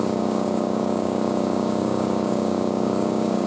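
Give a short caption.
An engine running steadily.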